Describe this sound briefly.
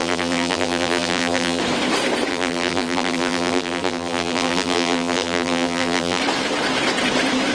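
Diesel-hauled commuter train on the move, heard from a carriage window.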